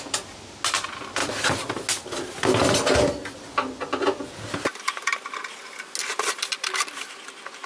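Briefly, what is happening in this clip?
Screwdriver working the screws out of a Sony DVP-NS530 DVD player's sheet-metal case: a long run of small metallic clicks, ticks and scrapes.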